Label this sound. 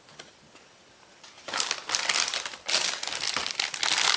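plastic bag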